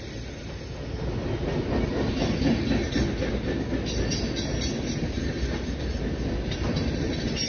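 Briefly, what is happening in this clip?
A string of empty flatcars rolling past: a steady rumble of steel wheels on rail, with clicks and clatter as the trucks cross rail joints, and a thin, high wheel squeal coming and going.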